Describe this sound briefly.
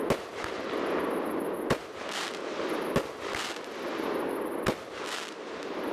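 A 19-shot, 30 mm consumer firework battery (cake) firing.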